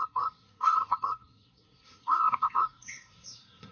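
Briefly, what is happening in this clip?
Caged zebra dove (perkutut) cooing, giving its call as a lure (pikat) bird for drawing wild zebra doves.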